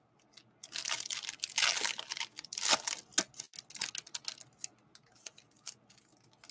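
Foil trading-card pack wrapper being torn open and crinkled by hand. The crackling is dense and loudest for a couple of seconds starting about half a second in, then thins to lighter, scattered crackles and rustles.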